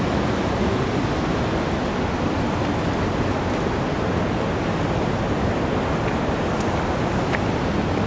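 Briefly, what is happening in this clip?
Steady rushing noise of the Upper Falls of the Yellowstone River, even and unbroken.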